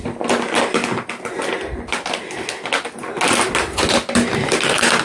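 Cat food being served: a rapid run of small clicks and rattles, busiest about three and a half to five seconds in.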